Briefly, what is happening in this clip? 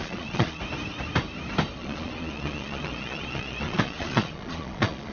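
Thameslink Class 700 electric multiple unit passing slowly along the platform.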